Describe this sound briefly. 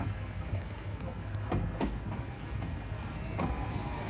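A vehicle engine idling with a steady low hum.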